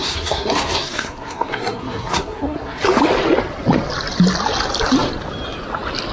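River water splashing and sloshing as a hooked fish is brought in by hand, with scattered sharp splashes and louder stretches from about two and a half seconds in.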